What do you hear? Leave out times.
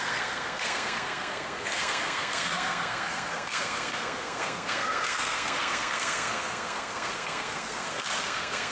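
Ice hockey play: skate blades scraping the ice and sticks hitting the puck, a series of sharp scrapes and clacks that ring out in the large rink.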